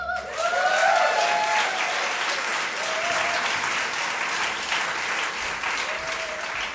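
Concert audience applauding with a few shouted cheers, breaking out about half a second in as the last low drum note dies away, then slowly fading.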